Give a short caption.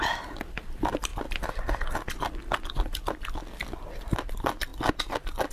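Close-miked eating of a spicy braised platter of cow skin and chicken feet: a steady run of quick wet chewing clicks and small crunches.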